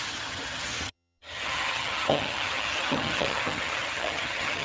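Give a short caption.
Marinated chicken pieces sizzling as they fry in hot oil, stirred and turned with a wooden spatula in the pan: the bhuna stage of browning the chicken.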